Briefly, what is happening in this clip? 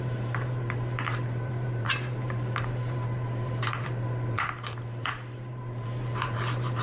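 Chef's knife cutting pork tenderloin on a plastic cutting board: irregular taps and clicks of the blade against the board.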